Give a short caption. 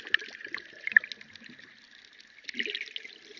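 Water trickling and splashing in a reef aquarium's circulation, with irregular small splashes and gurgles.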